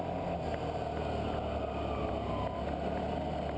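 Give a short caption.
Can-Am Outlander 650 XMR ATV's V-twin engine running while riding a dirt trail, its pitch sliding up and down with the throttle over a steady drone.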